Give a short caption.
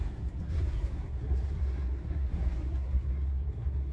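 Scania bus engine and drivetrain heard from inside the passenger saloon while under way.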